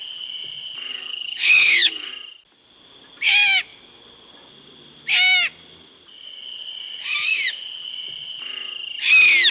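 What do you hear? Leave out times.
Owl calls played as a soundtrack.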